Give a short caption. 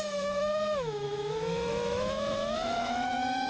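FPV quadcopter's four brushless motors (Emax RS2205 2300KV, tri-blade props) spinning up suddenly at takeoff, a loud whine whose pitch rises and falls with the throttle.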